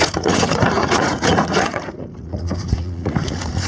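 Plastic bag crinkling and rustling as it is handled: a dense run of crackles for about two seconds, quieter for a moment, then a sharp crackle near the end.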